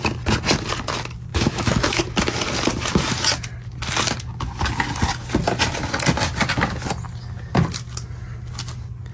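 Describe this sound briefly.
A cardboard trading-card box being opened by hand and its wrapped packs pulled out and stacked: irregular crinkling and tearing of packaging with scattered sharp clicks and rustles.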